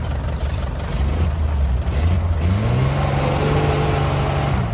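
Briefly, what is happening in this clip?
Truck engine revving up and easing off several times, its pitch rising and falling as it works through deep, soft sand.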